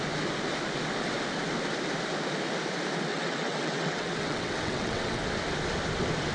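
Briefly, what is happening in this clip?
Mountain river rapids: whitewater rushing steadily over and around boulders.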